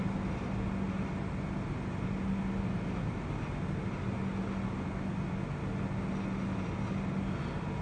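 Steady background hum and hiss with a constant low drone, unchanging throughout, with no distinct pen strokes standing out.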